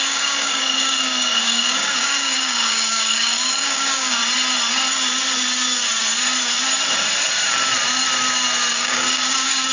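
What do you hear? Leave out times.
High-speed die grinder cutting aluminum inside a cylinder head's exhaust port, rough-shaping the port's roof and sides.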